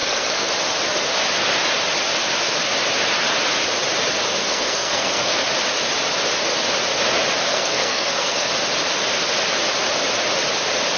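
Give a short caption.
Steady rushing wind noise over the microphone of a camera mounted on the outside of a Robinson R44 helicopter in flight, an even hiss with no distinct rotor beat standing out.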